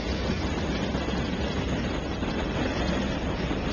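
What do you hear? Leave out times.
CN freight train's tank cars and covered hoppers rolling past close by, a loud, steady rolling noise of steel wheels on rail.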